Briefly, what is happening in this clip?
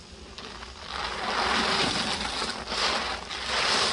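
A sponge squeezed and kneaded by gloved hands in a thick, foamy paste of Comet cleanser powder and liquid.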